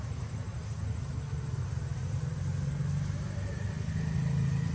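A steady low engine hum, like a motor idling, growing a little louder about four seconds in, with a thin steady high whine above it.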